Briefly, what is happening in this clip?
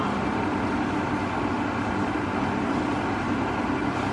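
Steady mechanical whirring hum of a running motor, with a low buzz under it.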